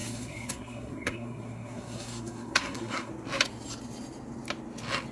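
Scooter belt-drive variator pulley turned by hand to rotate a just-freed, formerly seized 125 cc engine: a handful of scattered metallic clicks and ticks from the pulley and drive parts. A low steady hum runs underneath.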